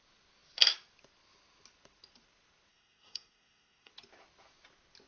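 Clicks and light knocks of a printed circuit board being pulled off and fitted into the holder of a current balance: a sharp click about half a second in, another near the middle, and scattered small ticks.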